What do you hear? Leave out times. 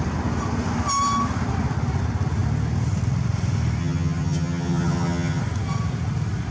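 Steady low background rumble.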